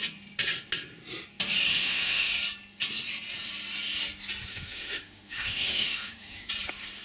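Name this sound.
brush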